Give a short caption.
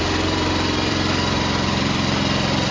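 Craftsman Trac-Plus snowblower's 5.5 horsepower Tecumseh horizontal-shaft four-stroke engine running steadily.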